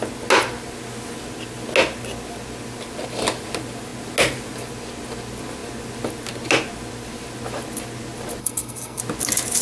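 Magnetic hold-down strips of a We R Memory Keepers Foil Quill magnetic mat clicking sharply as they are lifted off and set down, four snaps about two seconds apart. Near the end, thin foil sheet crinkles as it is handled.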